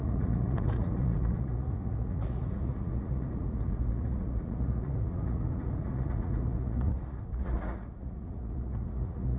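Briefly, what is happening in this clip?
Cummins ISC straight-six diesel of a 2002 Blue Bird CS transit bus running under way, heard from inside the cabin with road noise.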